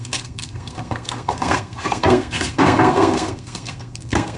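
Trading cards and their box packaging being handled: light knocks, clicks and rubbing scrapes, busiest about two to three seconds in.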